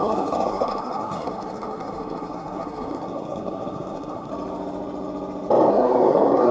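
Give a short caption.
Electric motor and drivetrain gears of a radio-controlled scale crawler truck whining steadily as it crawls over rocks, the pitch rising and falling with the throttle.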